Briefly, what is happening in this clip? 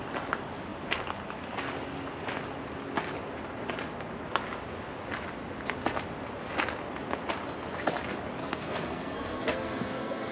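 Footsteps on gravel at a slow walking pace, over a steady background noise.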